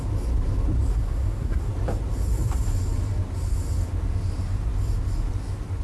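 Stylus drawing on a touchscreen smartboard: a few light taps and short, faint scratchy strokes over a steady low hum.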